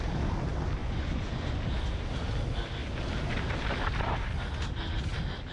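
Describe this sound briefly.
Enduro motorcycle engine running under load while riding, with heavy wind buffeting on the helmet-camera microphone.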